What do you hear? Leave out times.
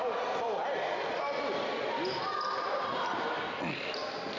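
Many overlapping voices of players and spectators echoing in a basketball gym, with short high squeaks from the court.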